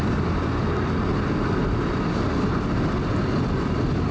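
Steady rumble of a car driving at highway speed: tyre and engine noise with no breaks.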